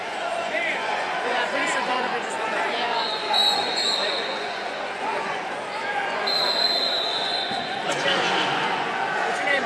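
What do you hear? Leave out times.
Busy arena hubbub: many people talking at once, echoing in a large hall.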